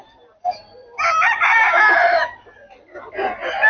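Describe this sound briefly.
Gamefowl roosters crowing.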